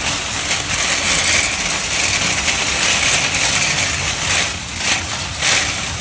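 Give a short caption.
A train of wire shopping carts rolling over asphalt: the wheels rumble steadily and the metal baskets rattle and clink all the while.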